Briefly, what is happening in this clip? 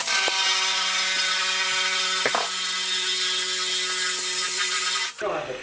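A drill spinning a faucet-hole core bit into a Fantasy Brown stone countertop, wet-cut with water: a steady whine with a grinding hiss.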